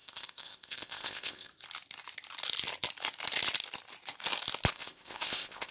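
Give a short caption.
The plastic wrapper of a 1990 NBA Hoops trading card pack crinkling and tearing as it is ripped open by hand: a dense run of irregular crackles.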